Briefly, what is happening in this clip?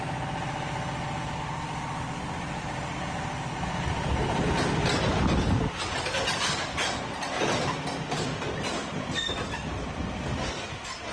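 Caterpillar hydraulic crawler excavator running its diesel engine while the boom and bucket work and the upper house slews round. There is a steady engine drone.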